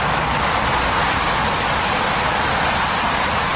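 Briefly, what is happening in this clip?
Small stream running over a shallow gravel riffle: a steady rushing of water.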